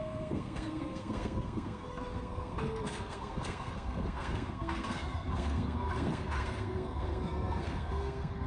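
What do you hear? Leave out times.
Muni light rail train rolling through a street-track junction with a low rumble.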